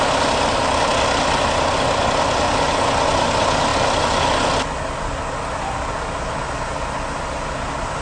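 Diesel engines of parked fire engines idling, a steady noise; about four and a half seconds in it drops suddenly to a quieter level.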